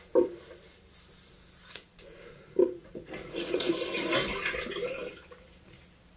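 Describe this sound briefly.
A few short scrapes of a Mach 3 cartridge razor on a foamed scalp.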